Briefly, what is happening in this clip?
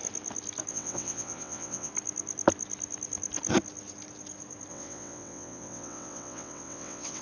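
A cricket chirping steadily in fast, even, high-pitched pulses.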